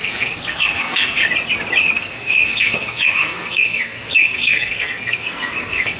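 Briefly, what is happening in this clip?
Many young chicks peeping, a dense, continuous high-pitched chirping chorus.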